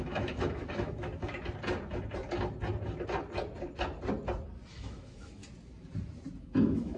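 Hand rivet nut setting tool being worked into a sheet-metal floor pan: a run of small metal clicks, about four or five a second, as the mandrel is turned into the rivet nut, then a louder clunk about six and a half seconds in.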